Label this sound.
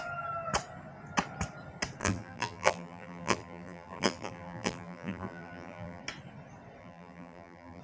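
machete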